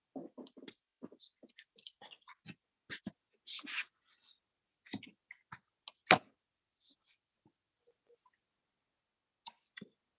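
Scattered faint clicks and soft knocks at uneven intervals, with one sharp, much louder click a little past the middle.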